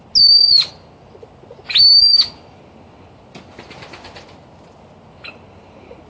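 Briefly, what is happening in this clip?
Yellow golden pheasant hen calling.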